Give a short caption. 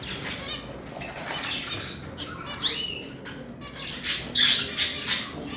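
Caged budgerigars chattering and warbling: a steady stream of quick chirps, short whistled glides and scratchy squawks, with louder bursts of chatter.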